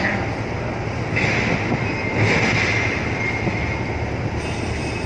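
Steady low rumble of a container ship passing close by, with a high whine that comes and goes.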